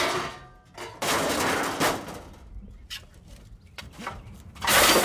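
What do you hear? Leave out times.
Bicycle and scrap metal clattering and scraping as they are dragged out of a junk pile, in three loud bursts of rattling with scattered knocks between.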